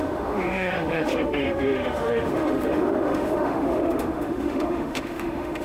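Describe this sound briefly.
A fabric trailer cover rustling and dragging as it is pulled across the roof of a small travel trailer.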